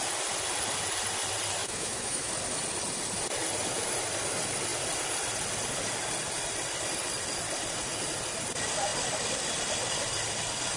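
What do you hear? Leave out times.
Steady, even hissing noise with no distinct knocks or tones: the background sound of a sawmill shed.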